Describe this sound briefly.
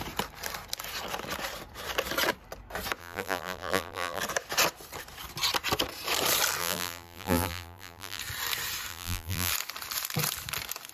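Clear plastic wrap and cardboard of a Panini Mosaic football card box being torn open and handled: irregular crinkling, crackling and tearing.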